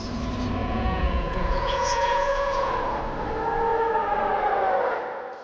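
Film soundtrack: a sustained low rumble with several slowly wavering, gliding tones, fading out near the end.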